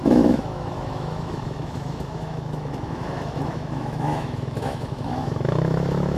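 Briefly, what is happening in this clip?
Dirt bike engine revving up and down again and again as it is ridden over rough ground.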